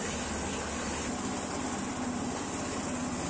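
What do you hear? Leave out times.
Small 7 hp stationary engine running steadily, driving a cylinder coconut grater with a 50 cm grating roll as it grates coconut.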